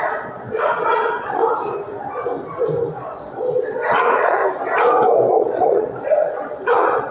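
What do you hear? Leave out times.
Several dogs barking and yipping over one another without pause in a shelter kennel block, the barks echoing off the hard walls.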